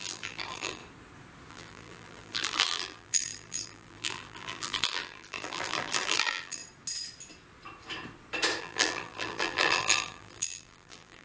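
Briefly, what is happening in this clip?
Metal tools clanking and knocking against a steel engine stand.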